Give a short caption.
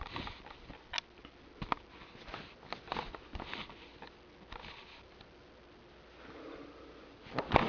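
Handling noise: rustling and scattered sharp clicks and knocks as the camera is moved about, over a steady hiss.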